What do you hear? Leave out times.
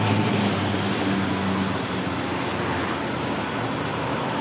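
Alstom Citadis tram rolling slowly past on street track: a steady rumble from wheels and running gear with a low hum from the drive early on, easing slightly as it moves away.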